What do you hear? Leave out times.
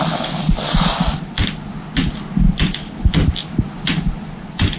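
A toddler making irregular sharp clicks and taps, about a dozen spread out, with a few soft breathy huffs in between.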